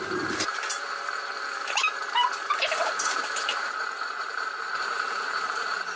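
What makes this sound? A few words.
room tone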